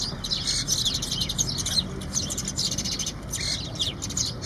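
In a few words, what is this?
sparrow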